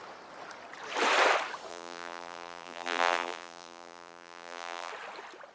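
Flowing water washing in gentle surges, swelling three times and growing fainter, fading out near the end.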